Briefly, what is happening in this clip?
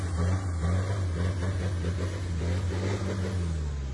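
Engine of a turbocharged, engine-swapped Daihatsu Taft GT off-roader, running under load as it drives on dirt.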